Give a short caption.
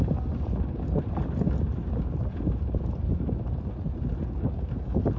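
A vehicle driving along a rough, broken dirt road: steady low rumble of engine and tyres, with wind buffeting the microphone.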